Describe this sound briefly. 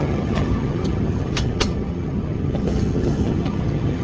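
Steady hum inside a Kobe Municipal Subway 6000-series car standing stopped, its onboard equipment running.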